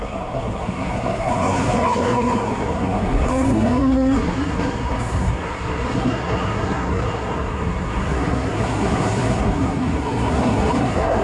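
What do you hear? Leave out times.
An EMU electric local train passing close by at speed.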